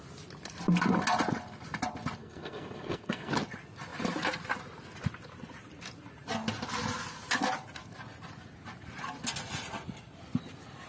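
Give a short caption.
Irregular knocks, slaps and scrapes of live fish being handled and put into a metal pot.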